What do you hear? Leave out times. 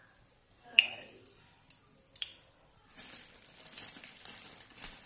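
Plastic packet of fryums crinkling as it is cut open with scissors and handled.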